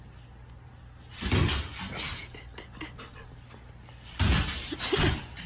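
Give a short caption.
Thumps and scuffling as two dogs paw at each other on a hardwood floor.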